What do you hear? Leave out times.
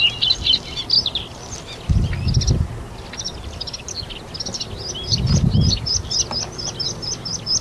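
White-spotted bluethroat singing.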